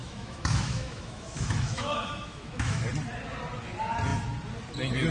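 Basketball bouncing on a hardwood court, single thuds roughly a second apart, with faint voices in the background.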